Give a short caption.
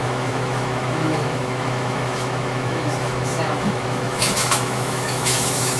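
A steady mechanical hum with several held tones, like a kitchen appliance or fan running, under light clinks of dishes and glassware.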